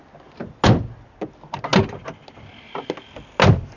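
RAM 1500's multifunction tailgate, its side-hinged door swung open and shut by hand: clunks about one and two seconds in, then a loud slam near the end as the door is closed.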